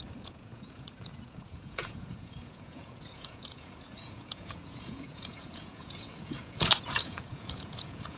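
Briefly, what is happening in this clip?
Bicycle rolling along a concrete footpath.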